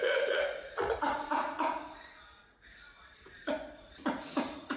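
A man laughing in three short bouts of quick, repeated pulses, one at the start, one about a second in and one near the end.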